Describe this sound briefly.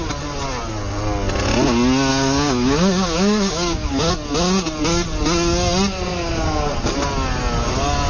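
2003 Yamaha YZ125's two-stroke single-cylinder engine under way on a dirt trail, its pitch climbing and dropping back again and again as the throttle is rolled on and off.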